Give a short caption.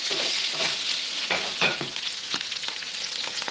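Doritos-crumb-breaded crappie fillets frying in hot oil in a skillet.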